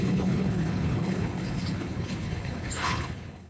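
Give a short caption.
Steady low rumble of vehicle engines running nearby, swelling and easing slowly, with a few sharp clicks of the plastic headlight being handled.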